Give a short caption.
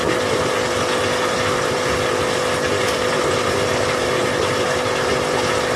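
Aquarium pump running with a steady hum, over the even hiss of bubbling tank water.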